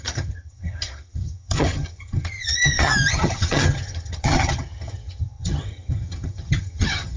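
A door being handled: a few scattered knocks, a short squeaky creak about three seconds in, then a loud thunk just before the four-second mark.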